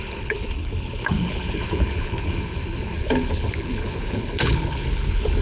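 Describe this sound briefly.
Muffled underwater sound picked up through an action camera's waterproof housing held in the sea.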